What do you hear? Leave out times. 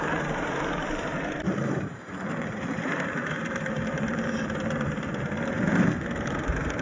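Brushless electric motor and gear drivetrain of an Axial SCX10 III RC crawler running under load as it drives, mixed with its tyres on wet ground and loose sand and gravel.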